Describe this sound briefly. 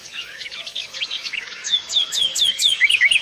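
Songbirds singing.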